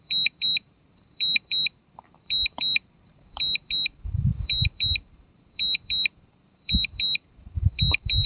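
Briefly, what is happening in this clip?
DJI Mini 2 remote controller beeping during an automatic return-to-home on low battery: quick high double beeps repeating at an even pace. Wind gusts buffet the microphone underneath.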